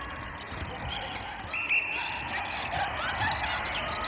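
Netball game sounds on an indoor wooden court: players' shoes squeaking briefly about two seconds in, with the ball and footfalls thudding on the floor.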